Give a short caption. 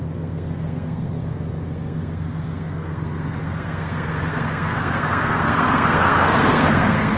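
A car driving past.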